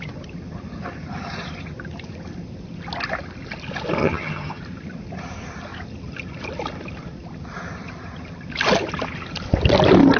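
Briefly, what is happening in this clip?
Water slapping and lapping against a boat's hull at the surface.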